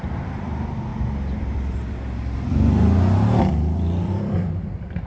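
Road traffic: a motor vehicle's engine running as it passes close by, building to its loudest about two and a half seconds in and then fading.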